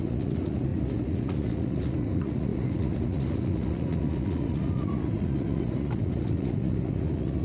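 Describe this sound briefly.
Steady deep roar of jet engines and rushing air heard inside the cabin of an Airbus A320-family airliner climbing out after takeoff.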